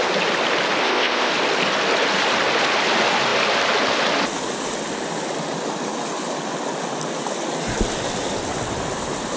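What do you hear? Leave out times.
Rushing river water pouring over rocky shoals and rapids.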